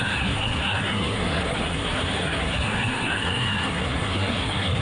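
Outdoor ambience: a steady low rumble that flickers like wind buffeting the microphone, with faint, repeated high trilling animal calls over it.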